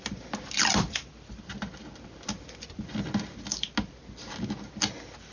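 Light handling noises as Command strip adhesive residue is picked and peeled off a wall by hand: a short tearing scrape about a second in, then scattered small clicks and rustles.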